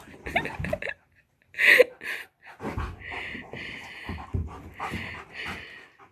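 A goldendoodle puppy and a schnauzer puppy play-fighting: quick bursts of breathy huffing and panting, with one louder short yelp about two seconds in.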